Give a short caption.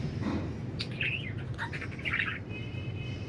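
Budgerigars chirping.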